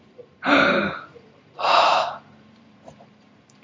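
A person's breath: two audible sighs or exhalations close to the microphone, about a second apart.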